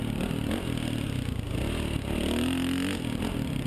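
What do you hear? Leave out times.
KTM 525 dirt bike's single-cylinder four-stroke engine under way, its note rising and falling again and again as the throttle is worked through the gears, heard from the rider's helmet.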